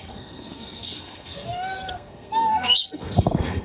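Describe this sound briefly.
A few short, arched chirping animal calls.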